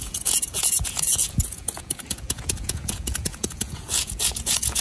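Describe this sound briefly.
Knife scraping the scales off a whole fish on a wooden chopping board, in runs of quick repeated strokes.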